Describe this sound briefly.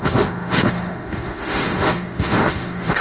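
Pen writing on paper on a clipboard: a few short scratchy strokes and clicks.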